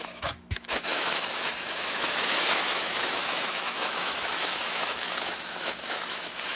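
Tissue paper crinkling and rustling as a hand presses and pulls at it inside a cardboard box, starting about half a second in after a couple of small knocks.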